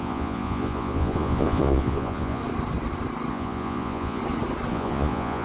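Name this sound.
vehicle engine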